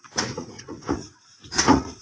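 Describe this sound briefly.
Bundles of cut sugarcane stalks dropped and shoved onto a truck's stacked load, clattering and rustling in about six short bursts.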